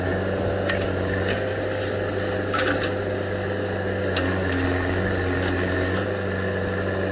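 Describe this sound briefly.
Diesel engines of a JCB backhoe loader and a Mahindra tractor running steadily while earth is dug and loaded.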